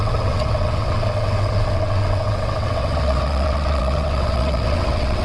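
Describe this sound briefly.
JCB 3DX backhoe loader's diesel engine running under hydraulic load as it works the digging arm.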